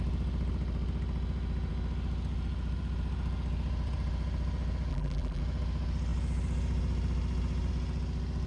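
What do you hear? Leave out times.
Newly built 1680 cc dual-port air-cooled VW flat-four running steadily at break-in, heard close up beneath the car, with a big exhaust leak the owner cannot pinpoint.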